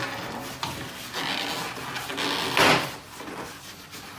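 A plastic wheel-well fender liner being worked loose and pulled away from the front wheel arch: rustling and scraping plastic, with one loud sharp knock a little past halfway.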